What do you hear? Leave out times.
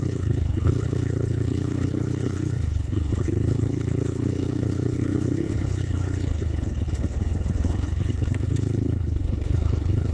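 Kawasaki KLX 140G dirt bike's single-cylinder four-stroke engine running under load on a trail, revs rising and falling over and over as the throttle is opened and closed.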